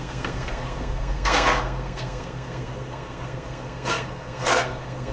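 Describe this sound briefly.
Kitchen sounds: a steady low hum.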